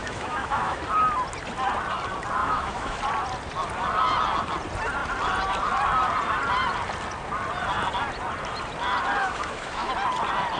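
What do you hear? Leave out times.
A flock of waterfowl calling.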